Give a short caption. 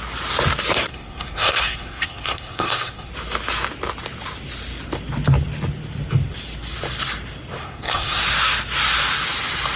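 Paper and leather handling noises from a leather traveler's notebook: kraft-paper pages rustling and being turned, with small taps and scrapes. The sounds come in irregular bursts, with two longer stretches of rustling and short pauses between.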